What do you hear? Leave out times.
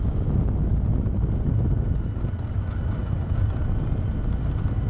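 Side-by-side UTV's engine and drivetrain running steadily as it drives along a dirt trail.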